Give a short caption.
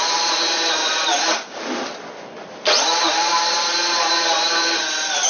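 Handheld cordless power saw cutting through a foil-faced rigid foam insulation board, giving a loud, high, steady whine.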